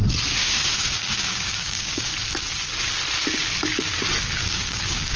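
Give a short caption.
Green herb paste and leaves frying in hot oil in a metal pot, sizzling steadily while a metal spatula stirs and scrapes against the pan with frequent sharp clicks.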